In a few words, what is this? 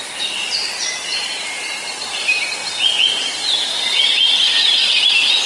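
songbirds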